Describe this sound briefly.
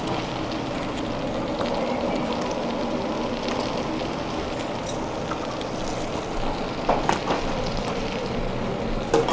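Battered fritters deep-frying in hot oil: a steady sizzle.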